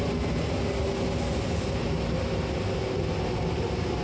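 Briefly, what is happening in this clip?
Hankyu train running, heard from inside the carriage: a steady rumble of wheels on the rails with a faint motor whine that slowly falls in pitch as the train slows toward its next stop.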